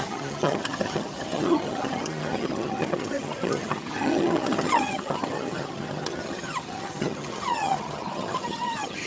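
Several people talking in the background, with the hoofbeats of a pony cantering on sand underneath.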